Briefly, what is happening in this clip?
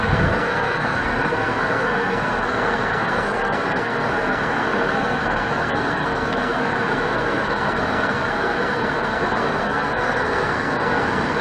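Crane truck's diesel engine running steadily, powering the hydraulic boom as it lifts a cut section of tree.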